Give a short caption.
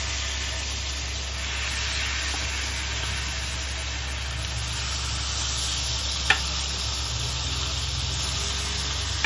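Hot sizzler plate sizzling steadily as creamy malai boti mutton and sauce are spooned onto it over cabbage leaves, with a few light clicks of the spoon against the plate.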